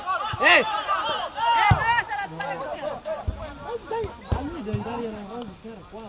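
Men shouting during a football match, with calls that rise and fall, bunched in the first two seconds and again about five seconds in. A few dull thumps sound between them.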